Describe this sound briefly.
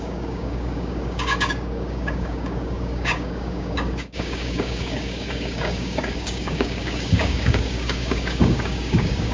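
Seaweed broth simmering and sizzling in a non-stick frying pan with beef slices in it, with scattered sharp clicks and taps of chopsticks against the pan.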